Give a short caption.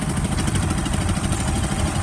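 Vintage tractor engines, among them a Massey Ferguson 35, running steadily while pulling mounted plows through soil.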